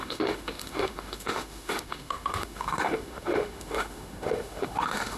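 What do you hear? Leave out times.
Wet chalk being bitten and chewed.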